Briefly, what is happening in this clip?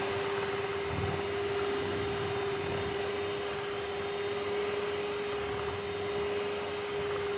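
A metal fork clinking and scraping in a ceramic bowl while stirring mashed banana.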